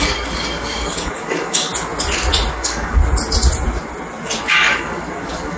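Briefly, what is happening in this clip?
Close-miked eating sounds: a person chewing and biting meat off a bone.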